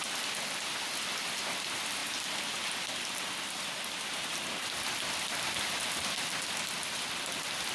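Steady rain falling on trees and leaves: a continuous hiss with scattered single drops ticking sharply through it.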